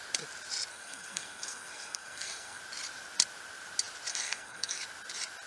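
A hand tool scraping and scooping into hard clay soil, in irregular strokes with a few sharp clicks as the blade strikes the dirt.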